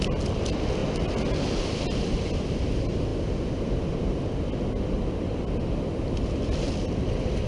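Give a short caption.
Ocean surf washing in, with wind rumbling on the microphone.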